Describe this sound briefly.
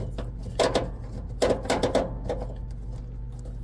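Scattered clicks, taps and knocks from hands working with small parts and tools, over a steady low hum.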